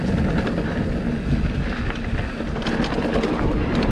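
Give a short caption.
Trek Rail 7 electric mountain bike riding a dirt trail: wind buffeting the microphone and the tyres rumbling over the ground, with short clicks and rattles from the bike. It comes in louder and quieter stretches.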